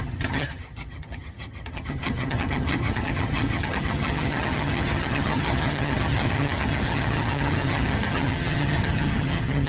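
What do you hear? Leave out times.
Antique single-cylinder hit-and-miss gas engines running, including an Economy engine up close.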